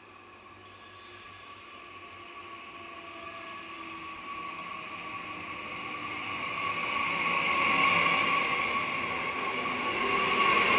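Bombardier Twindexx Vario double-deck electric train (DB class 445) pulling into the platform, growing steadily louder as it nears. A steady high squeal runs throughout, and lower whining tones fall in pitch as the train slows.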